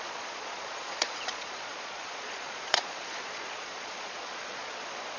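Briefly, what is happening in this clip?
Rush stems being braided by hand, giving a few sharp clicks and crackles over a quiet hiss.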